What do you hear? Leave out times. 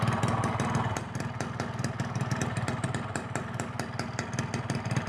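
Two-stroke motorcycle engine idling just after a cold start, while the engine is still cold. It runs steadily with a rapid, slightly uneven exhaust beat.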